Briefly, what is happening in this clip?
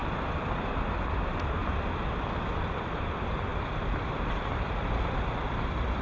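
Steady city street traffic noise: a continuous low rumble and hiss with no single vehicle standing out.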